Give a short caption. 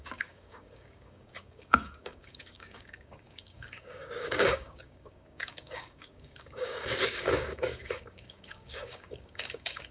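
Close-miked mouth sounds of eating spicy beef bone marrow: chewing.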